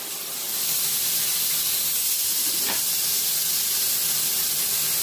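Ribeye steak sizzling hard in a hot cast iron pan with butter, a steady loud hiss that swells up in the first second and holds. A single light click about halfway through.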